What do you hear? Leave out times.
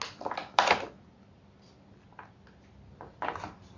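Plastic protective film crinkling and rustling as it is laid back over the sticky diamond painting canvas and smoothed down by hand.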